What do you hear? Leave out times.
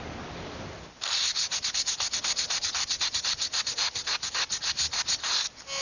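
A small abrasive pad scrubs quickly back and forth over a textured, blackened brass spoon lure, rubbing the dark finish off its high spots in rapid rhythmic strokes.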